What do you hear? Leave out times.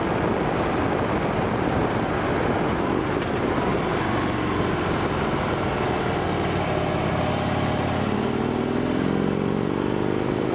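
2012 Harley-Davidson Ultra Classic's V-twin engine running on the move, under a heavy rush of wind noise.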